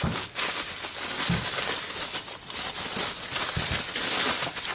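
Plastic bubble wrap crinkling and rustling as it is handled and unwrapped from carburetor kit parts, with a few dull knocks of parts handled on the bench.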